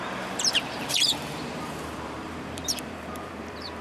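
Eurasian tree sparrows chirping: a few short, high chirps in the first second and a half, the loudest a quick cluster just over a second in, and one fainter chirp near three seconds.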